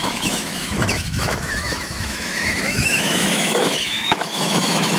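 Two electric R/C monster trucks racing flat out on dirt: high motor and gear whine climbing in pitch as they speed up, over tyres churning the dirt. A few sharp knocks come as they land off the jumps.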